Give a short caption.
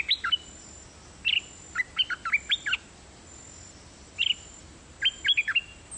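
Small songbirds.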